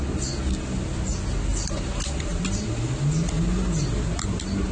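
Plastic back cover of a Samsung Galaxy A31 being pried off the frame with a plastic card, its retaining clips giving several sharp clicks as they snap loose.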